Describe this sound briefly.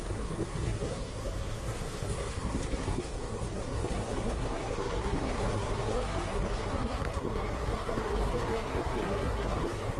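Indian Railways passenger coach running at speed, heard from aboard: a continuous loud rumble and clatter of wheels on the track, steady throughout.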